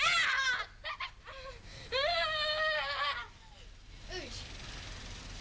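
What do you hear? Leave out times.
Young girls squealing and shrieking with laughter in a snowball fight.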